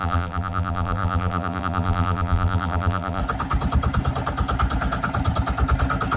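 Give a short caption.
Small inboard engine of an outrigger fishing boat running steadily, a loud fast even drone that does not change.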